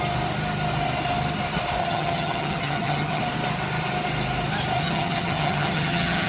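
Two-seat go-kart's engine running steadily as the kart drives along the track, a low drone with a steady whine over it.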